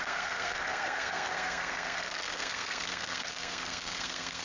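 A large crowd applauding, louder in the first couple of seconds, on an old 1942 recording with a steady hum and surface crackle.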